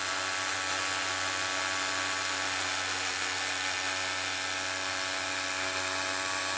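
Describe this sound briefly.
Milwaukee M12 cordless rotary hammer drilling a 5/32-inch hole into a concrete wall, running steadily without a pause.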